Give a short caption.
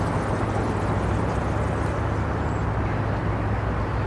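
Steady city street ambience: distant traffic noise with a constant low hum.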